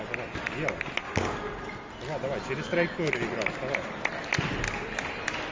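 Plastic table tennis ball clicking in quick, evenly spaced runs of bounces and hits, about three clicks a second, with the sharpest run a little past the middle. Faint voices underneath.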